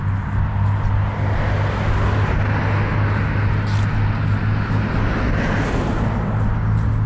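A vehicle passing, its noise swelling over a couple of seconds and fading again, over a steady low hum.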